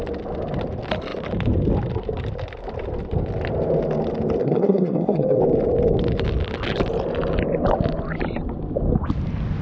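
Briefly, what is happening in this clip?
Muffled underwater noise picked up by a submerged GoPro: a low rumbling wash of water with scattered clicks and gurgles.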